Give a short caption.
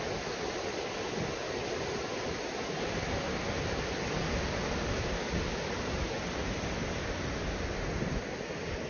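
Steady rush of an artificial waterfall's water cascading over boulders into the canal below.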